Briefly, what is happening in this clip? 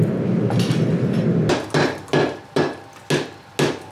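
Steady rumble of a charcoal forge fire.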